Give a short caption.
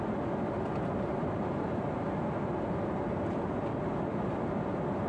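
Steady roar of airflow and engines inside the cabin of a Boeing 777-300 airliner in cruise at about 34,000 feet, with a faint steady hum.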